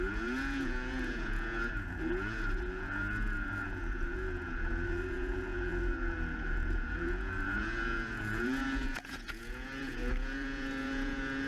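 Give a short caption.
Snowmobile engine running under riding load, its pitch rising and falling again and again as the throttle is worked. A steady high whine runs under it.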